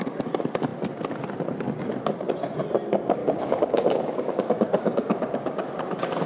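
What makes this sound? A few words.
skateboard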